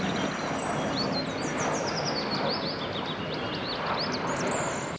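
Airliner's jet engines on landing approach: a steady, loud roar of engine noise that cuts off abruptly near the end.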